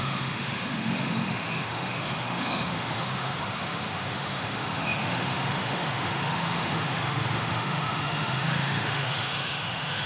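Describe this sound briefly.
Outdoor ambience among trees.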